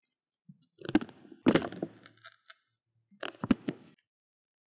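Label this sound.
pen writing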